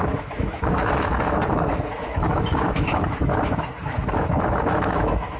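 Passenger train coach running at speed, heard from an open window: a loud, steady rumble and rattle of steel wheels on the rails.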